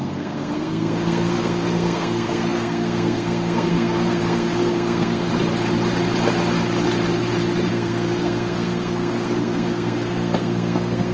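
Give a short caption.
Motorboat engine running.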